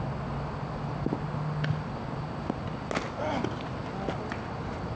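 Outdoor background noise with several sharp knocks, the loudest about three seconds in, and a few faint short chirps in between.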